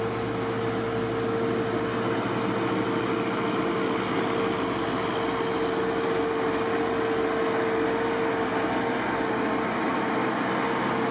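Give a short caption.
Heavy snow-clearing machinery running steadily: loader engines and a loader-mounted snowblower giving a constant mechanical drone with a steady hum, unchanging throughout.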